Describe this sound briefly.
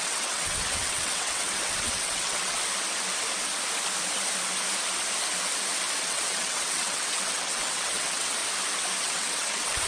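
Shallow river water rushing over stones: a steady, even rush with occasional low rumbles underneath.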